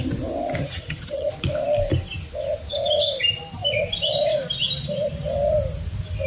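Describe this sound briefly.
Spotted dove (tekukur) cooing.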